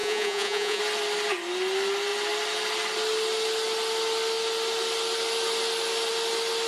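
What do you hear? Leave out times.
A 1700-watt NutriBullet RX blender motor runs continuously, grinding whole raw almonds with a little oil into meal for almond butter.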